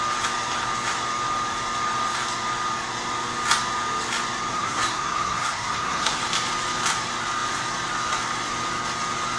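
Electric horizontal masticating juicer running steadily with a constant whine while poor man's pepper greens are fed down its chute. A few sharp clicks sound as the stems are crushed.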